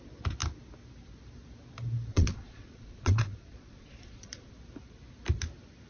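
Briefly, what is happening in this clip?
Keys of a TI-84 Plus CE graphing calculator being pressed one at a time: about eight soft, irregular clicks.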